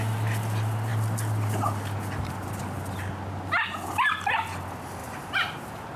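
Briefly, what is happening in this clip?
Dogs at play, yipping and barking in short, sharp calls: a few scattered yips.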